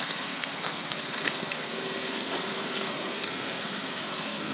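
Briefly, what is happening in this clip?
Outdoor background noise: a steady hiss with the hum of distant motor traffic, and a few short high bird chirps scattered through it.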